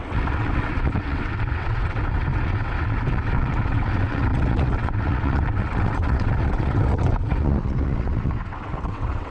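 Wind rushing over the camera microphone and the Varla Eagle One electric scooter's knobby off-road tyres rolling over loose gravel and dirt at speed, with scattered clicks and rattles from stones and the scooter. The rumble dies down near the end.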